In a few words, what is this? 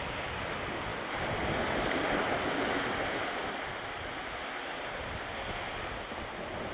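waves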